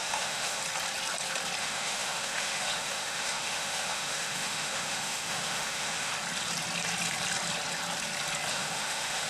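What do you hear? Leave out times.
Steady, even rushing noise with a few faint clicks.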